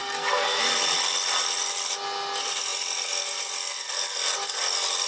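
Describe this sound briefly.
Wood lathe spinning a basswood disc while a turning gouge cuts its face: a dense scraping hiss over steady tones from the machine.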